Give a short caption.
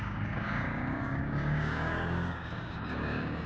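Race car engines at full throttle passing close by.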